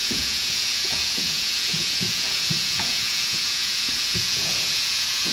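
Steady hissing noise with a few faint, irregular clunks underneath.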